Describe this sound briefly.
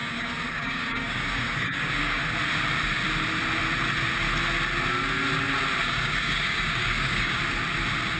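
Ski-Doo MXZ 600 XRS snowmobile running under way, its engine a steady rush with a faint pitch that bends slightly.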